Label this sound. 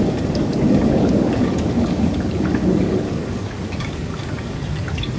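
thunderstorm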